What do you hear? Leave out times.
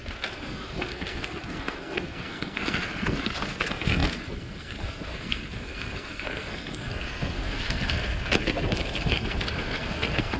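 Wind buffeting the microphone of a camera on a moving mountain bike, a steady rumble, with the crackle of tyres rolling over a dirt trail strewn with dry leaves and brief rattles over bumps.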